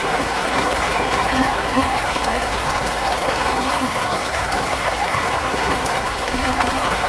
Paper Dome, 桃米里 Nantou County - sound of the Flow
sound of the Flow
Zoom H2n MS+XY